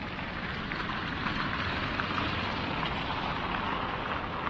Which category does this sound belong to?
Sound effects > Vehicles